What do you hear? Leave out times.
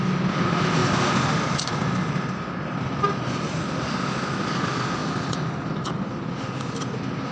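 Steady road-traffic noise with a faint horn-like tone, broken by a few light clicks of small metal parts being handled.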